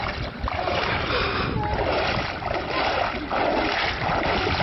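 Feet splashing and sloshing through shallow lake water as a person wades out, a burst of splashing with each step, about one a second.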